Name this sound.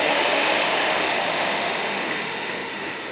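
crowd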